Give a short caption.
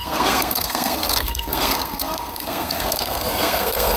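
Radio-controlled scale crawler's small electric motor and gear drivetrain whining as it drives in short runs, stopping and starting.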